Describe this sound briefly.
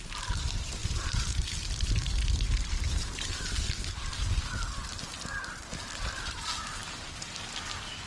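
Water from a garden hose spraying onto plants and wet soil.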